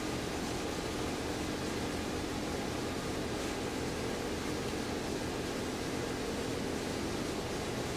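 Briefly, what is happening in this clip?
Steady, loud workshop background noise.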